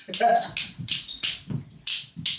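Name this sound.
clapping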